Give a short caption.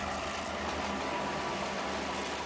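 Slovenian Railways class 644 diesel-electric locomotive approaching with a goods train, its engine running with a low, even throb that grows steadily louder as it nears.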